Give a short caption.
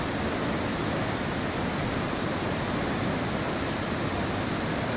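Mountain stream rushing and cascading over rocks, a loud, steady roar of white water.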